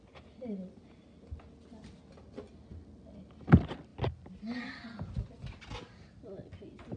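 Handling noise of a phone recording while it is moved about: a sharp knock, the loudest sound, a little under four seconds in, another about half a second later, and small clicks and rustles. A girl's voice is briefly heard about five seconds in, without clear words.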